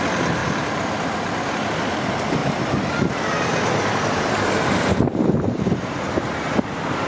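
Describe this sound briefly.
Road traffic moving off across a level crossing as the barriers lift: car engines and tyres under a steady rush of wind on the microphone.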